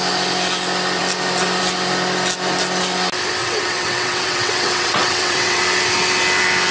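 Jointer running steadily as a wide board is fed on edge across its cutterhead, a constant rushing noise with a few light knocks from the board; a low hum under it drops out about two and a half seconds in.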